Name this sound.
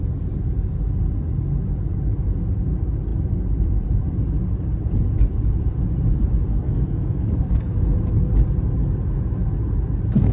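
car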